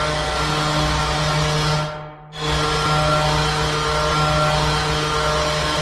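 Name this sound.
goal horn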